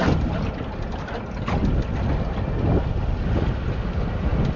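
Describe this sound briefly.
Wind buffeting the microphone on an open boat, over water lapping at the hull.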